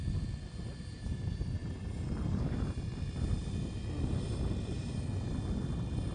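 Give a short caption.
GAUI Hurricane 550 electric RC helicopter in flight, its motor and rotor giving a steady whine of several high tones, over a low rumble.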